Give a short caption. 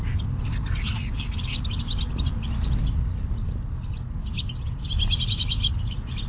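A flock of small songbirds chirping and twittering, many short calls overlapping, over a steady low rumble.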